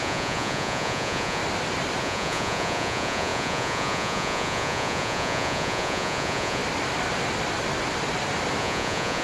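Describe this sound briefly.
Steady, even rushing noise with no distinct hits or voices standing out from it.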